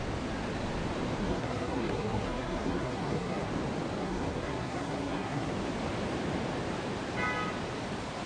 The sea and the fountain